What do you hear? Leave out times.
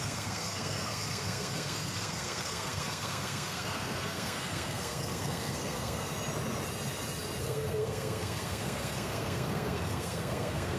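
Model freight train rolling steadily past on its track, a continuous rumble and clatter of the cars' wheels on the rails.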